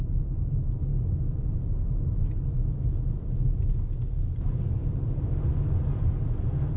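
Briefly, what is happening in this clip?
Steady low road and tyre rumble of a 2021 Toyota RAV4 Hybrid driving on a snowy, slushy road, heard inside the cabin. Brief hissing swells come and go a few times.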